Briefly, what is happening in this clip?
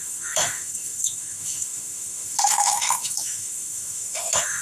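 Steel spoon clinking sharply against a glass bowl and a drinking glass as a milky drink is spooned from one into the other, with the liquid dripping and splashing into the glass.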